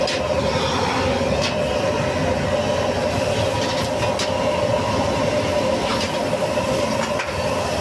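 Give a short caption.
High-output gas wok burner running at full flame, a steady rush, with food sizzling and bubbling in the wok.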